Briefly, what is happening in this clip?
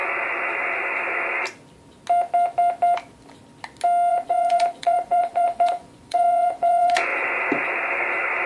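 A 2-metre amateur radio transceiver on SSB gives a steady, band-limited receiver hiss.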